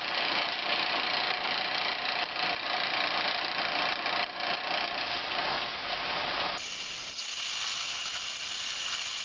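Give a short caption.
Electric bench belt sander running while a wooden knife handle is ground against the abrasive belt, a steady gritty rasp that changes at several cuts.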